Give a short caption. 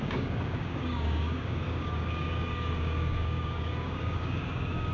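Volvo crawler excavator's diesel engine running steadily under work, with a high whine that wavers in pitch as the boom and bucket move.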